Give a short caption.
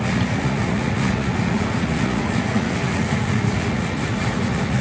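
Steady low mechanical hum, even and unchanging throughout.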